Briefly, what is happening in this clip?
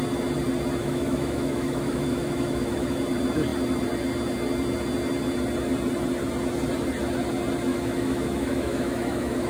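GMTK Accuracer HR1200 five-axis turn-mill machine running, a steady hum with several steady tones.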